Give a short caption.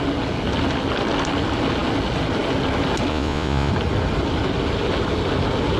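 Wind buffeting the microphone over the steady rumble of a mountain bike rolling along a trail, with scattered faint clicks and rattles.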